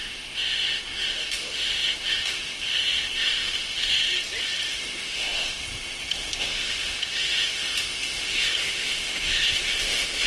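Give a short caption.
Mountain bike riding over a dirt singletrack trail.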